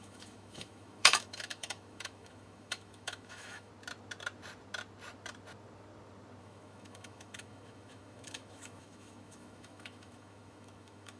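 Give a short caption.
Scissors snipping through paper in short irregular runs, with paper rustling and light handling clicks.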